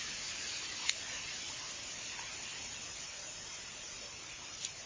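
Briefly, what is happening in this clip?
A steady high hiss, with a few faint clicks and taps scattered through it.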